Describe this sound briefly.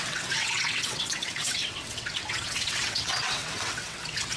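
Coconut milk being squeezed out of grated coconut by hand, liquid splashing and dripping into a bowl in irregular spurts.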